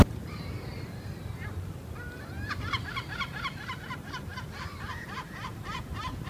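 Loud tube-station escalator noise cuts off abruptly. It is followed by a bird calling in a quick series of short, hooked notes, about three or four a second, that starts about two seconds in.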